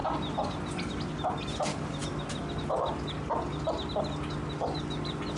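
Mother hen clucking, about ten short clucks at irregular spacing, while her small chicks peep faintly and rapidly in a high pitch.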